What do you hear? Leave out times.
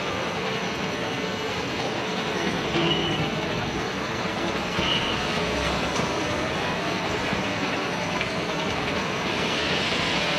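Steady machinery noise from a copper cable recycling line's water-washing separator, with wash water running through the crushed wire.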